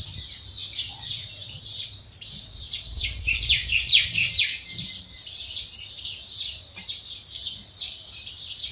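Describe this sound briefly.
Steady chorus of birds chirping rapidly and continuously, high-pitched, with a few soft low rumbles now and then.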